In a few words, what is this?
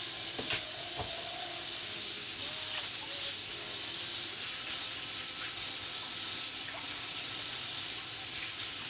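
faucet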